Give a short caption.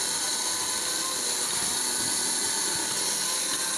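Kingson electric chainsaw running steadily with its chain cutting into a felled tree trunk: an even high whine and buzz of motor and chain, with no engine sound.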